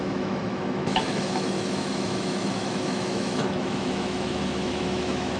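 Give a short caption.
Belt-making machinery running: a steady hum under an even hiss, broken by a few sharp mechanical clicks.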